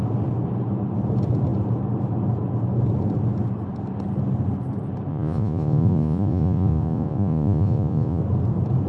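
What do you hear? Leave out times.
Steady cabin noise of a car driving on an open road: engine and tyre rumble, constant and low.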